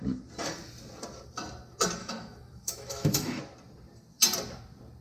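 Lengths of 5/16 steel round bar knocking and clinking against a metal workbench as they are handled, about eight separate sharp metallic knocks, each with a short ring, over a low steady hum.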